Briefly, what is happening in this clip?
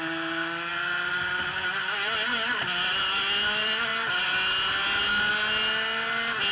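Twin-cylinder two-stroke superkart engine at full throttle, heard from the kart over the rush of wind. Its pitch climbs and drops back at each upshift.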